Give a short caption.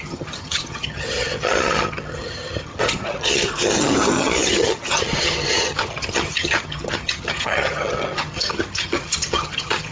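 Close-up wet chewing and slurping of spicy instant noodles, with several long slurps spread through, between many short wet mouth clicks and smacks.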